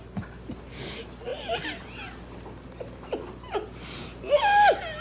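Soft giggling and laughter, then about four and a half seconds in a short, high sung note that is held briefly and drops off at the end.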